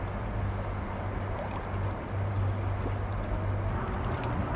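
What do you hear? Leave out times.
A motor running with a steady low hum under a rushing noise.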